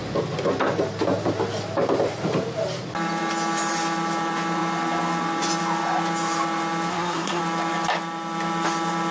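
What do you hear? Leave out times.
Wood knocking and scraping as a plywood panel is handled and set into a wooden cabinet frame.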